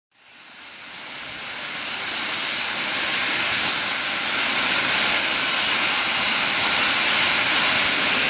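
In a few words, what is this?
steam train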